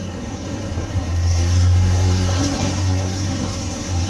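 Breadcrumb-coated egg cutlet frying in hot oil: a faint sizzle that swells about a second in and then eases off, over a low steady hum.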